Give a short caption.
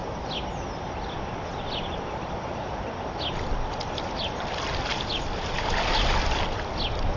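Pond water splashing, sloshing and dripping as a wet cloth is dunked and wrung out by hand.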